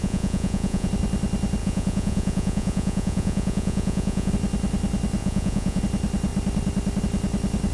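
Cine film projector running: a steady, fast, even clatter with a low motor hum.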